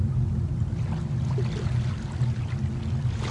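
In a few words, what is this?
waves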